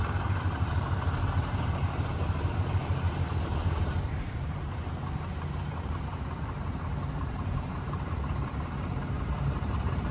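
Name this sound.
diesel locomotive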